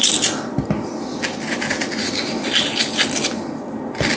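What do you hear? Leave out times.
Raw potato being hollowed out by hand, its flesh scraped away in irregular short scrapes and light clicks, with the scrapings dropping into a stainless steel saucepan.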